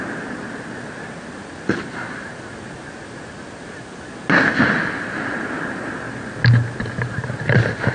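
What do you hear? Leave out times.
Aerial fireworks shells bursting: five sharp booms, each trailing off in an echo.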